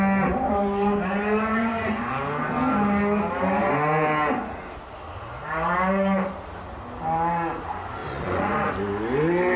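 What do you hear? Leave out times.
A herd of beef cows and calves mooing and bawling, many loud calls overlapping one another without a break, some sliding up and down in pitch.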